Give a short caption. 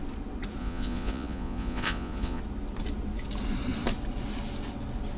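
Scattered light clicks and taps of hands pressing chips into IC sockets on a circuit board and handling a small metal tool.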